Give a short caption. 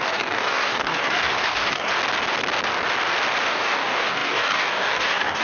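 Steady rush of wind over the microphone of a camera mounted on a moving bicycle.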